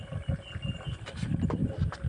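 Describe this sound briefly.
Gasoline glugging out of a plastic gas can into the sawmill engine's fuel tank, coming in uneven spells of gulps, over a faint steady hum.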